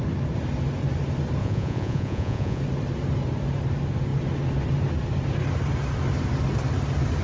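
Steady noise of a vehicle driving on a wet road: tyre hiss with a constant low engine and road hum, loud and unchanging.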